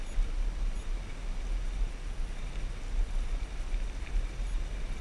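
Wind buffeting a bicycle-mounted action camera's microphone on a fast downhill ride: a steady low rumble with a rushing hiss above it.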